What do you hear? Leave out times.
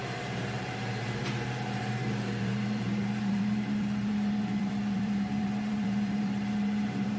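Hydraulic cocoa butter press running under pressure during pressing.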